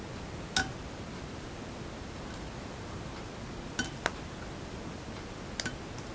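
A few sharp ticks as metal tweezers pick at the LEDs on an LED strip lying on a hot clothes-iron soleplate to desolder them: one about half a second in, a close pair past the middle and another pair near the end, over a faint steady hiss.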